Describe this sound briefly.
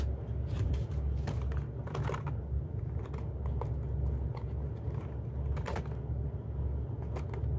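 Hands handling a power bank and its clear plastic packaging tray: scattered light clicks and taps.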